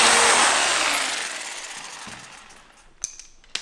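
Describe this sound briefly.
Electric jigsaw cutting wood.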